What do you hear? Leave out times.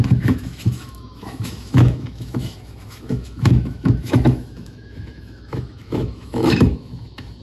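Handling noise from a plastic quick-release mounting puck being lifted off and set down on a boat deck.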